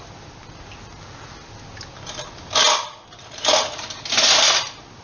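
Kitchen utensils scraping and clattering against metal pans: three short bursts about three seconds in, the last one the longest.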